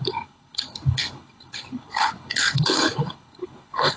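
Close-up chewing and crunching of pani puri: crisp puri shells breaking in the mouth in short, irregular crunches, the loudest about three seconds in.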